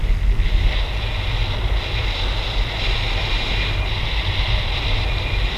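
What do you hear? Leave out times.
Airflow rushing over the camera microphone of a paraglider in flight: a steady low buffeting rumble with a hiss above it that swells several times in gusts.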